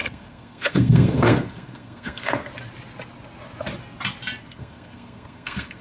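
A utensil knocking and scraping in a stainless-steel mixing bowl: scattered short clicks, the loudest a dull thump about half a second in.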